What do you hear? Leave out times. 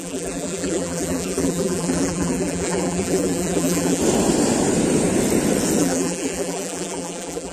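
Ocean surf: a wave breaking close in and washing up the sand.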